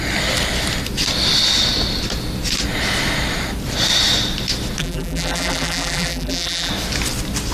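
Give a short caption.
Paper being handled and creased by hand, with scattered sharp crinkles and taps.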